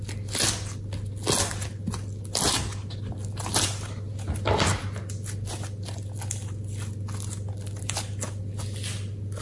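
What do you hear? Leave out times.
Hands squeezing, pressing and peeling slime, making irregular sharp sticky pops and crackles, over a steady low hum.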